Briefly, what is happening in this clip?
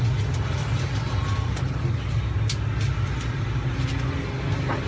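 Steady low rumble of road traffic, with a few light clicks scattered through it.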